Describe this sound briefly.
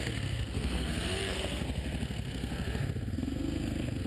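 Dirt bike engines.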